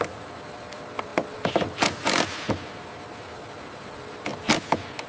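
Cordless drill run in short bursts at an aircraft wing panel: a quick series of brief whirs and clicks in two clusters, over a steady hangar hum.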